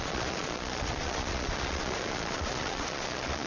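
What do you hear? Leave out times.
Steady rushing of a creek flowing beneath the bridge, an even hiss without breaks.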